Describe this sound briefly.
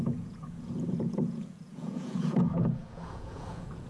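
Wooden canoe being paddled: paddle strokes in the water with irregular knocks and a low rumble carried through the hull.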